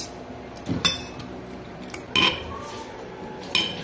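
Metal spoon and fork clinking and scraping against ceramic plates, with three sharp clinks spaced more than a second apart.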